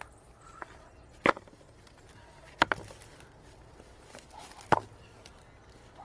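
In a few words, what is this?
wood knocks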